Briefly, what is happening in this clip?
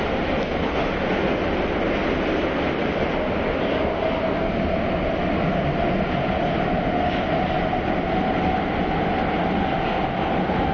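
Prague Metro Line B train (81-71M stock) running on the rails with a steady loud rumble.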